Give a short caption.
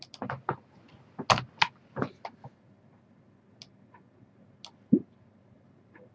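Clicks and taps of a computer mouse and keyboard.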